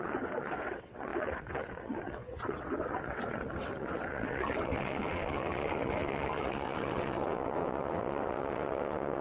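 Wind rushing over the microphone of a camera carried along with a Onewheel rider, growing louder from about four seconds in as the board picks up speed.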